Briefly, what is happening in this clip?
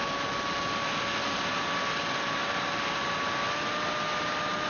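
Hymax 2700kv brushless inrunner motor spinning a 6x4 APC propeller in flight, heard from a camera on the airframe as a steady whine over wind rush.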